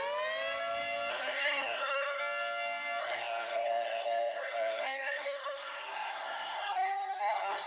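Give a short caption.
Outdoor tornado warning siren wailing.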